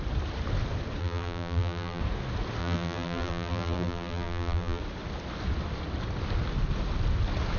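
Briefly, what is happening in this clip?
Wind rumbling on the microphone over breaking waves and the rushing wash of a flybridge motor yacht running through rough, choppy water.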